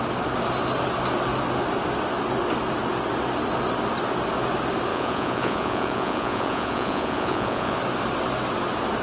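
Okuma Genos L-200EM CNC lathe running, with a steady hum and whir. A faint short high beep sounds about every three seconds.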